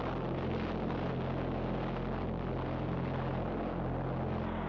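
Loud, steady rumbling roar of an atomic bomb explosion, a dense low noise that goes on without a break.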